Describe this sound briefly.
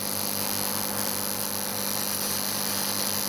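TIG welding arc burning steadily: an even electrical buzz with a hiss above it, broken by a few faint crackles.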